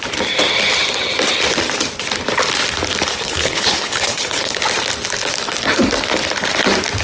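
Paper and plastic packaging crinkling and rustling as it is unwrapped by hand, a quiet, steady run of small crackles.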